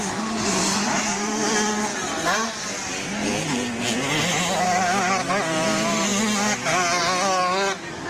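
Several vintage motocross bike engines revving on the track, their overlapping pitches rising and falling as the riders work the throttle.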